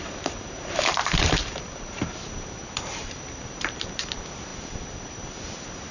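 Cardstock exploding box being opened by hand: the lid lifted off and the paper-covered side panels falling open, giving a quick cluster of papery rustles and light taps about a second in. A few scattered soft clicks follow.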